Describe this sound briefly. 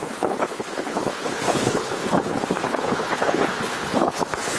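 Lake Superior waves breaking and washing over a rocky, pebbly shore, with wind buffeting the microphone.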